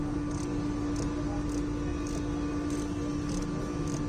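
Steady machine hum with a constant low drone and faint regular ticks, a little under two a second.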